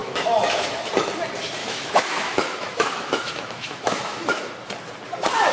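Badminton rackets striking a shuttlecock in a fast doubles rally: a string of sharp cracks, about eight of them, spaced half a second to a second apart.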